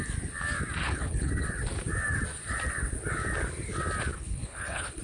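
Crow cawing in a quick repeated series, about two caws a second, stopping about four and a half seconds in, over a low rumble of wind or handling on the microphone.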